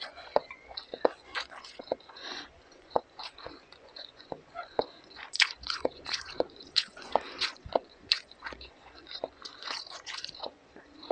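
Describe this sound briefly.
Close-miked chewing and mouth sounds of someone eating stir-fried instant noodles (pancit canton) and fried egg by hand.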